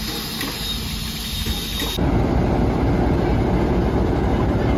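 Steam locomotive hissing steam from its cylinders as it creeps along, with a few light clicks. About two seconds in the sound cuts to a louder, steady mechanical noise with a low hum from the locomotives standing at the station.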